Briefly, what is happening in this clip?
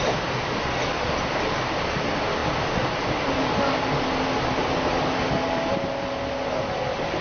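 Interior running noise of a Seibu Leo Liner 8500-series rubber-tyred people-mover car travelling along its guideway.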